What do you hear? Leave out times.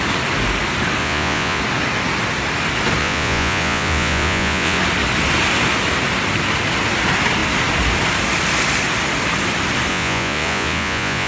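Sea surf washing and breaking among rocks below, a steady rush with no breaks.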